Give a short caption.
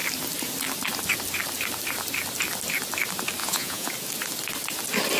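Kitten gnawing on the rim of an orange plastic lid.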